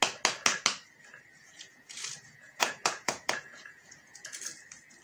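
Wooden spatula smacking the skin of a halved pomegranate to knock the seeds out onto a plate: two quick runs of about four sharp knocks, one just after the start and one about three seconds in.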